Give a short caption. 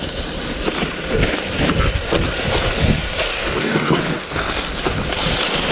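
Mountain bike tyres rolling over a thick layer of dry fallen leaves: a steady crunching rustle with wind on the microphone.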